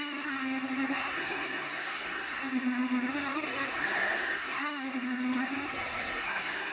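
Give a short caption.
FPV quadcopter's motors and propellers whining, the pitch rising and falling again and again with the throttle, heard from the camera on board.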